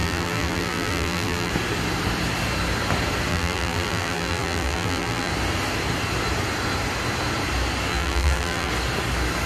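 Steady background noise with a low rumble underneath that swells briefly about eight seconds in.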